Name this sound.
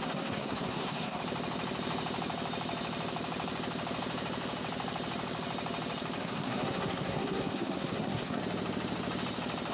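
band saw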